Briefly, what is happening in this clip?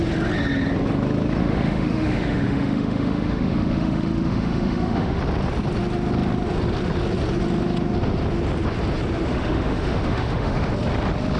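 Honda-engined rental go-kart heard from onboard at racing speed. The engine note climbs slowly along each straight and drops sharply several times as the driver lifts or brakes for corners.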